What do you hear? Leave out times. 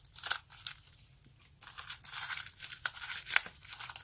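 Rolls of nail transfer foil being handled and shuffled in a plastic storage box: irregular crinkling of the thin foil with many sharp little clicks of nails and foil rolls against the plastic.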